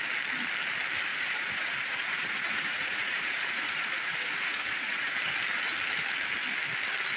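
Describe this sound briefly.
Steady rain falling, an even hiss.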